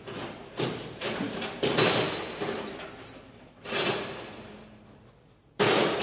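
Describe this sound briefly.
Metal being hammered: a run of irregular sharp blows, each with a short ringing tail.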